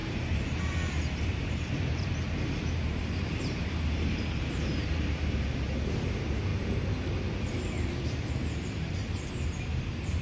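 A few brief crow calls over a steady low background rumble, from a flock of crows feeding on the grass.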